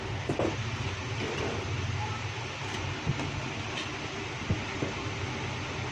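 Steady background hum with a few light knocks and clicks as tools and a cracked phone display are handled on a workbench; the sharpest click comes about half a second in, with softer knocks later.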